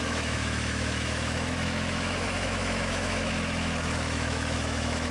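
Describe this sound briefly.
Compact tractor engine running steadily at an even speed as the tractor carries a round hay bale across the field.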